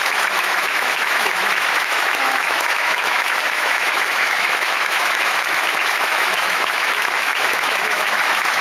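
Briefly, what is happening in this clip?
Theatre audience applauding a curtain call: dense, steady clapping that holds at one level without a break.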